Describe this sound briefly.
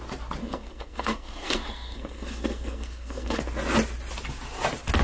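Rustling and light knocks from a cardboard product box being handled.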